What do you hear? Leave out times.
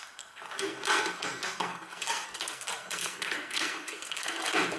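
LEGO Technic plastic beams, pins and parts clicking and knocking as they are handled and pressed together by hand. The clicks come in irregular clusters.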